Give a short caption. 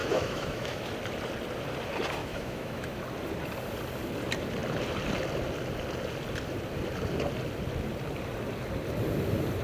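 Steady wash of ocean water and wind, with a few faint clicks.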